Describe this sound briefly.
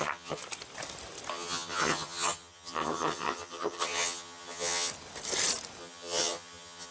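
Gloved hands scraping, crumbling and patting damp soil and mud, with a flat stone shifted on the dirt: irregular crunching scrapes, some sharp.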